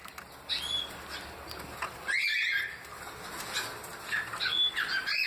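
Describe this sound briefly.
Small caged birds calling.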